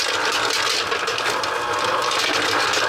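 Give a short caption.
Electric ice cream maker's motor running steadily while its built-in candy crusher spins and chops M&Ms, the hard-shelled candy rattling and crunching against the cutter in a fast stream of clicks.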